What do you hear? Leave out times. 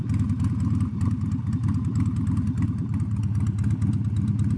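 2009 Harley-Davidson Sportster 1200's air-cooled V-twin running through Screamin' Eagle slip-on mufflers.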